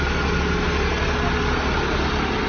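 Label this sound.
truck engine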